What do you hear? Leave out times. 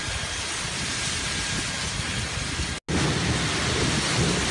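Heavy wind-driven rain, a steady loud hiss, with gusts of wind buffeting the phone's microphone in an uneven low rumble.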